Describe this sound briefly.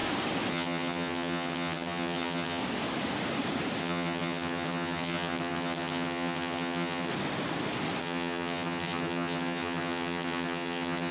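Whitewater of a mountain creek rushing over and around boulders.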